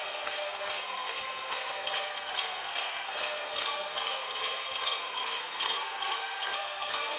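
Arena crowd noise with a cowbell rung rapidly and steadily, several strokes a second, in celebration of a goal.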